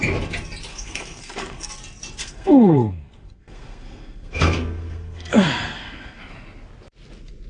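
Clinks, knocks and scraping of metal tools and fittings being worked on an espresso machine, with two short groans of a man's voice falling in pitch, about two and five seconds in.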